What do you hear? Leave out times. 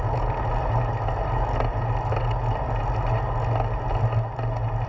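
Steady wind noise and road rumble from a bicycle rolling along, picked up by a handlebar-mounted GoPro Hero 4.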